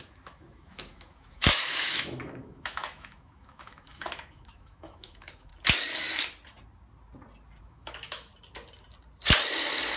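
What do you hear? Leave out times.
Cordless drill with a socket extension spinning out bolts from a Hyundai Accent 1.5 16-valve engine.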